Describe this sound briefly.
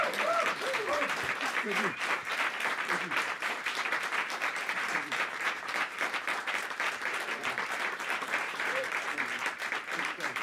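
Small audience applauding.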